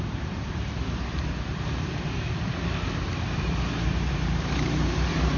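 Steady road traffic noise from a busy street, with a vehicle's engine hum growing louder about three and a half seconds in as it passes.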